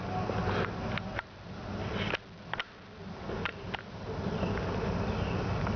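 Steady buzz of insects, with a few sharp clicks scattered through the first half.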